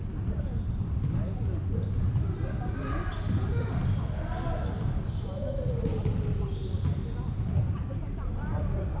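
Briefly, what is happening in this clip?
Volleyball game in a gym hall: a few sharp ball hits and bounces.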